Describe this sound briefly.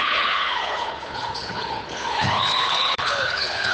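Sounds of a basketball game in a gymnasium: voices shouting and calling out, and a basketball bouncing on the hardwood court.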